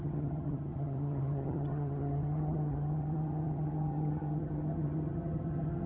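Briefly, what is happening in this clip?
Toyota GR Yaris's 1.6-litre turbocharged three-cylinder engine, with an aftermarket Aulitzky exhaust, heard from inside the cabin under hard acceleration.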